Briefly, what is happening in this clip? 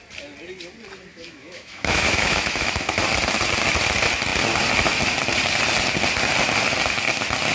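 A 2,000-cracker firecracker string (a '2K wala' ladi) going off as one unbroken, rapid crackle of bangs.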